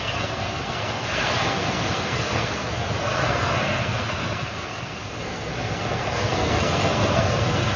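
Steady rushing of wind and sea waves, with a low rumble underneath, swelling a little near the end.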